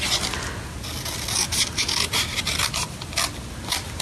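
Scissors cutting small stamped words out of paper: a few faint, separate snips, mostly in the second half.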